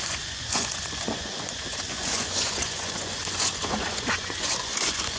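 Irregular light crackling and rustling over a steady high hiss.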